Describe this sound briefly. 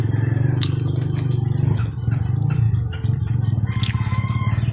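A small engine running steadily with an even low pulsing.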